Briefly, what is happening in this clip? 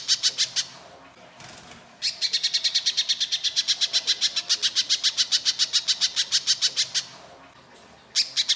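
Little spiderhunter (pijantung pisang) singing in bursts of very fast, harsh repeated high notes.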